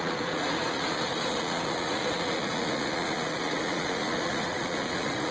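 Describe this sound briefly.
Wheel loader's diesel engine running steadily, a loud even rumble with a faint steady hum through it.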